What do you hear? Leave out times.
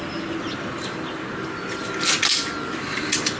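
Handling clicks from a Walther Parrus .22 break-barrel spring-piston air rifle being loaded between shots.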